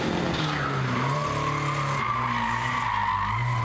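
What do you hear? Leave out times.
Rally car taking a bend on dry tarmac.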